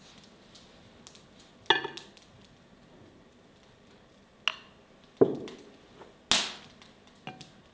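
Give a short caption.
Crockery and cutlery knocking and clinking on a wooden table: a few sharp knocks spread out with quiet between.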